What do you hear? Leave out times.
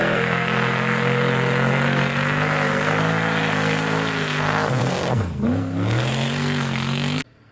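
Off-road race truck's engine at full throttle, its pitch climbing and dropping through the gears as it speeds past.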